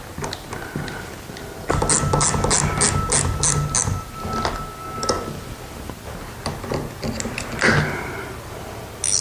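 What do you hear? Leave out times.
Hand tools on the threaded cable adjustment shafts and jam nuts of a BAL Accu-Slide slide-out mechanism: a wrench and locking pliers clicking and knocking against the metal.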